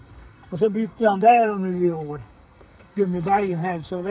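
Speech only: a person talking, in two stretches with a short pause between.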